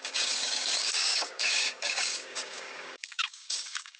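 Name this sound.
drill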